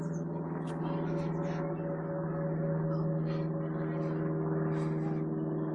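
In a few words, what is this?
airplane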